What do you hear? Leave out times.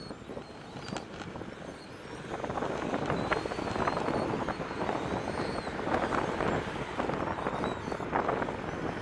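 Riding noise from an Azonic B-52 full-suspension mountain bike.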